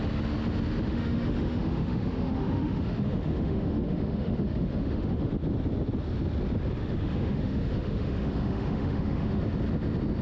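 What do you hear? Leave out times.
BMW R 1250 GS boxer-twin engine under way, its pitch rising and falling again and again as it accelerates and eases off, over heavy wind and road rumble.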